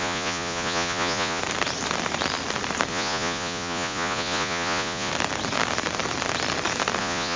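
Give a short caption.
Steady rain pattering down, a continuous hiss of many small drops hitting a surface.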